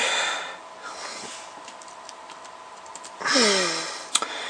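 A man breathing out heavily twice, the second a sigh that ends in a short falling hum, with a sharp click near the start and another near the end.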